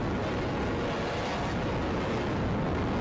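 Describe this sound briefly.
Loud, dense wall of distorted audio from many stacked copies of TV logo soundtracks playing over each other, blurring into a steady noisy roar with faint held tones buried inside.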